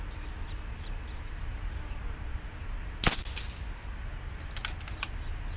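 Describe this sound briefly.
Five shots from a .22 FX Dreamline PCP air rifle with a 700 mm slug liner, shooting 17.5-grain slugs.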